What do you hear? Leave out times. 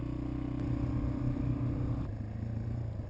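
Off-road machine's engine running under way on a rough trail, recorded from the machine itself, with clatter from the chassis.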